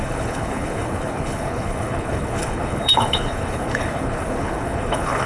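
A single sharp metallic clink with a short ring as the metal hammer case of an Ingersoll Rand 2235 pneumatic impact wrench is fitted back onto the tool, over a steady low hum.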